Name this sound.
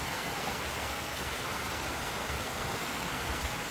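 rain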